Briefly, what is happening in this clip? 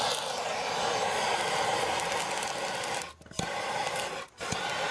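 Handheld gas torch burning with a loud, steady rushing noise as its flame is driven into wood in a metal fire pit, throwing sparks.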